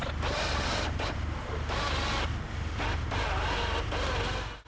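Engine running at low revs with an even low throb, as a car creeps up the ramp of a tow truck's flatbed. It cuts off abruptly near the end.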